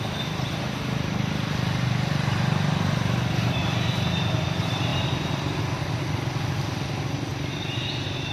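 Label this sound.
vehicle engine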